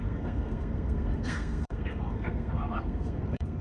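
Steady low rumble of a Shinkansen bullet train cabin in motion, with people talking over it. The sound cuts out briefly twice.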